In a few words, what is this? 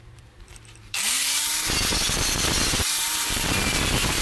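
angle grinder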